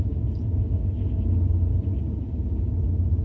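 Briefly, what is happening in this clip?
BNSF double-stack intermodal freight train rolling past in a steady low rumble.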